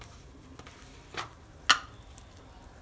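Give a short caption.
Thick dal simmering in a steel pan as it is stirred with a metal spatula.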